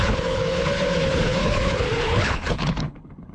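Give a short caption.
FPV racing drone's brushless motors and propellers whining, the pitch rising and falling as the throttle changes.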